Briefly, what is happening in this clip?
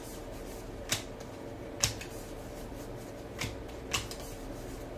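A stack of baseball trading cards being flipped through by hand, one card at a time.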